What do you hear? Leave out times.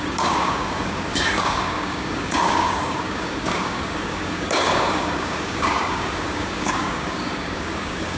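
Tennis balls struck by rackets in a rally.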